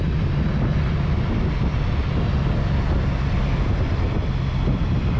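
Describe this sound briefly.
Motorcycle engine running under way at a steady speed, with wind and tyre noise.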